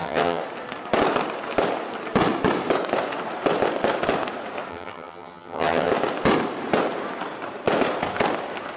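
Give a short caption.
Fireworks display.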